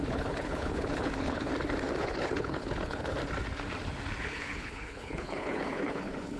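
Viathon M.1 carbon hardtail mountain bike rolling along a dirt trail strewn with dry leaves: continuous tyre rumble over dirt and leaves, with many small knocks and rattles from the bike over the bumps.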